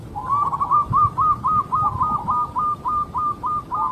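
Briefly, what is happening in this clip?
Zebra dove (perkutut) cooing.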